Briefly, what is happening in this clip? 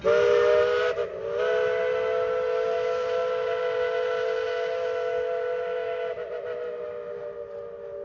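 Steam locomotive chime whistle sounding a chord of several tones.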